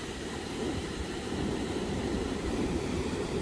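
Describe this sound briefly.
Steady, loud, low rushing noise of fast-flowing river water.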